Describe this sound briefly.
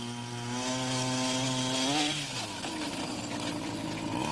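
Small two-stroke petrol engine of a 1:6-scale gas-powered RC desert truck running hard. The revs dip and climb again and again as the throttle is worked, with stretches held at steady high revs in between.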